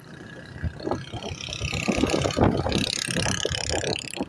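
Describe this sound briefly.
Handling noise on a phone's microphone as the phone is swung about: an irregular run of rubbing, scraping and knocking clicks.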